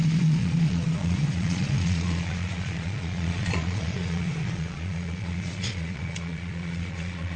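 Steady low hum, with a few faint ticks about three and a half and five and a half seconds in.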